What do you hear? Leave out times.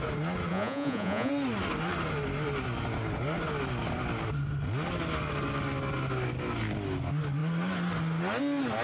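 A 2024 Polaris 9R snowmobile's two-stroke engine, heard from the rider's seat while riding in deep powder.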